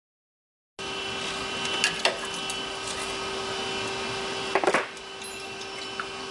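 Silent for the first second, then a steady machine hum with a few sharp metal clicks and clinks from tools being handled under a truck. The loudest clicks come together just before the hum drops in level about five seconds in.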